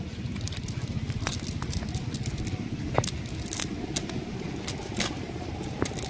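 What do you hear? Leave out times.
Scattered small clicks and crackles as a wet fishing net and the leaves and twigs caught in it are handled and picked through.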